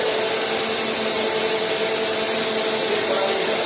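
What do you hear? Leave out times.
Steady machinery noise inside a tunnel boring machine: a loud, even hiss with a steady hum of several notes.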